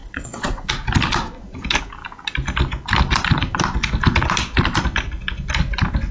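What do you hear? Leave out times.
Typing on a computer keyboard: quick runs of keystrokes.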